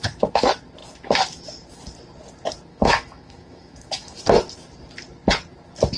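A spoon stirring a thick cheese-and-mayonnaise mixture in a bowl: irregular soft knocks and squelchy scrapes, about eight of them, the loudest a little before the end.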